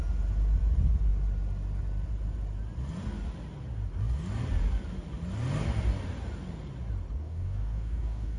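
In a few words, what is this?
car engine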